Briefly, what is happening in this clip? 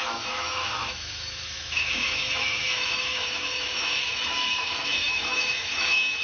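A power tool's motor running with loud cutting noise in three spells separated by short pauses.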